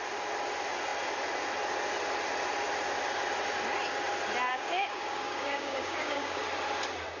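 Air Venturi personal 4,500 PSI HPA compressor running as a steady hiss with a faint steady tone through it, switched off and stopping near the end.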